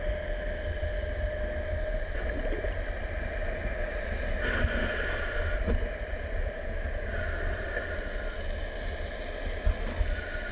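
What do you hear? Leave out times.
Underwater recording dominated by a heavy low rumble and a steady drone, typical of a boat's engine heard through the water.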